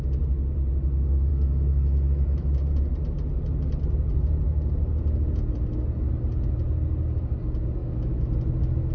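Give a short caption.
Caterpillar-engined Denning Phoenix low-floor bus heard from the passenger cabin while under way, its engine droning low and rising and easing off in turns as the bus accelerates and slows in traffic.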